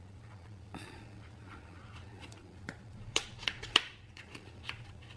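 Packaging of a boxed eyeshadow palette being handled and opened: scattered light clicks and short rustles, busiest about two and a half to three and a half seconds in.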